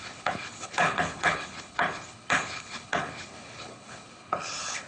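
Chalk writing on a chalkboard: a run of short, sharp taps and scrapes, roughly one every half second, as a word is written out letter by letter.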